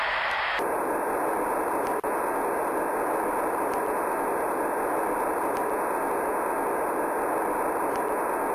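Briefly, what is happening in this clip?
Loud, steady static-like rushing noise.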